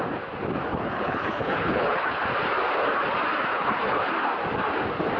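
F-16 fighter jet's engine noise as it flies a display pass: a loud, rough, continuous jet rush that swells a little in the middle and eases slightly near the end.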